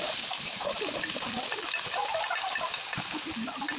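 Minced garlic and then sliced onions sizzling in hot oil in a stone-coated wok: a steady high hiss dotted with small crackling pops. A dull knock at the start and another near the end.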